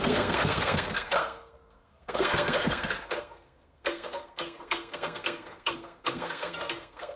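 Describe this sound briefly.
Briggs and Stratton edger engine, run on propane with no carburetor, being pull-started: several long pulls on the recoil starter.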